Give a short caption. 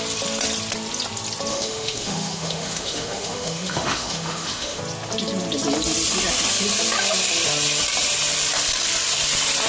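Sliced onions frying in hot oil in a metal kadai, sizzling steadily, with a metal ladle scraping and clinking against the pan.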